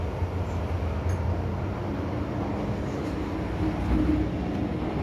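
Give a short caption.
Cabin noise inside a moving MTR M-Train: the steady rumble of the train running on the track.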